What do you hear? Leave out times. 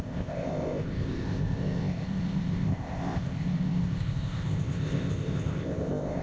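2004 Kawasaki ZX-10R's inline-four engine at full track pace, heard from on board: revs climb hard through the gears with short dips at each upshift, fall away into the corners.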